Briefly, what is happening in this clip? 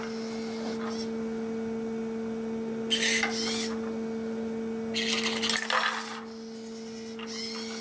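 Small wheeled strawberry-picking robot's electric motors whirring in about ten short bursts as it drives and works its gripper arms, over a steady electrical hum.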